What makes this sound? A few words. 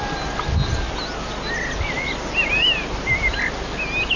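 birds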